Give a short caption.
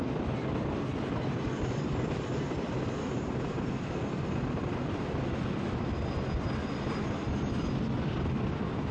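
Norfolk Southern freight train rolling past, a loud, steady noise of wheels and cars with no break.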